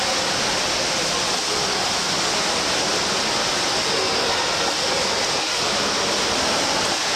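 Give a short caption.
Swimmers splashing as they swim front crawl: a steady wash of water noise in an indoor pool.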